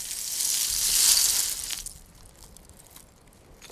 France, St Nazaire - Run on seashells
Sound recorded on the beach with a Zoom H2 (an old model).
I just modified it a bit because records weren't one min long.
Saint-Nazaire, France, 22 September 2015, 19:42